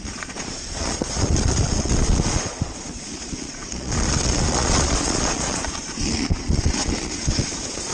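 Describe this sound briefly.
Atomic skis carving and scraping over packed snow during a fast run, with wind rushing over the microphone; the scraping swells and fades with each turn.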